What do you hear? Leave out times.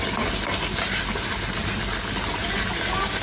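Wooden spoon stirring chicken and pork adobo in a wok, knocking and scraping against the pan in irregular sharp clicks, with a steady sizzle from the pan underneath.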